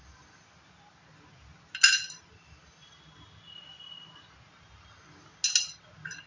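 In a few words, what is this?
cookware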